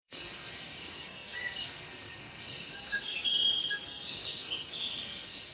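Forest ambience with birdsong: a steady background hiss with several short bird calls and chirps over it, swelling in the middle and fading out near the end.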